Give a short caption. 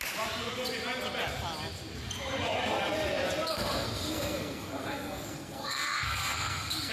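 Youth basketball game in a gym: a basketball bouncing on the court.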